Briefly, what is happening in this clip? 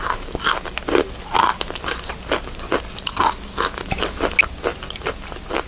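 Close-miked chewing and crunching of wet chalk mixed with clay paste.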